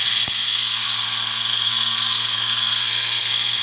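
Small DC motor of a homemade mini grinder built from a Tamiya Mini 4WD chassis, spinning its grinding disc with no load. It makes a very loud, steady high whine whose pitch rises briefly at first as it comes up to speed. A single click sounds about half a second in.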